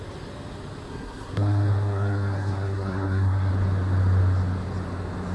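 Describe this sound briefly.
A motor vehicle's engine running nearby with a low, steady hum.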